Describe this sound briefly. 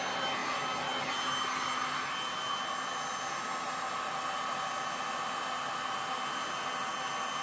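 Electric heat gun blowing steadily, its fan giving a steady whine.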